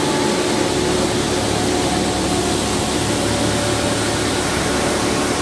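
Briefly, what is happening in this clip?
Steady rush of a large waterfall, a continuous loud noise of falling water.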